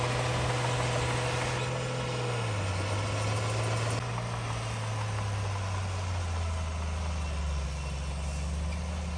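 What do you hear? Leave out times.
Bulldozer's diesel engine running steadily, its low note dropping and rising again several times.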